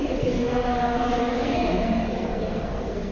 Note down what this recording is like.
Recorded with a Tascam DR-700 in a Church S. Giovanni, APM PLAY IN workshop 2016. First Day